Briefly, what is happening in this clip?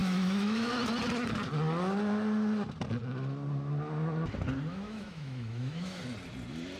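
Skoda Fabia R5 rally car's turbocharged four-cylinder engine revving hard and dropping again and again as it changes gear and lifts on a gravel stage.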